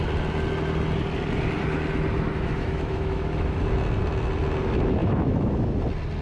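Car driving: steady engine and tyre rumble heard from inside the cabin, the engine note shifting briefly about five seconds in.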